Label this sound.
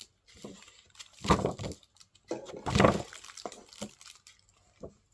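paper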